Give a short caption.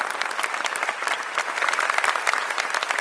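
Large audience applauding.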